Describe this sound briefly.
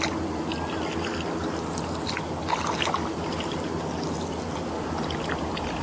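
Water trickling and splashing around a kayak, with small drips and ticks scattered through.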